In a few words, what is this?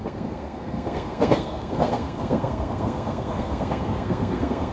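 train horn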